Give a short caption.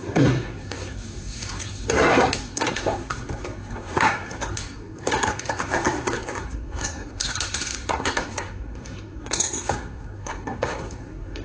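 Small jars in clear plastic bags being handled on a wooden desk: irregular clicks, light knocks and plastic bags rustling as they are unpacked and torn open.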